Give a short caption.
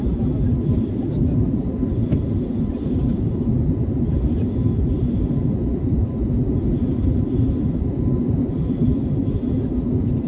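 Steady cabin noise of an Airbus A320-family jet airliner climbing after takeoff: a deep, even rush of engine and airflow noise heard from a window seat over the wing, with a faint steady hum above it.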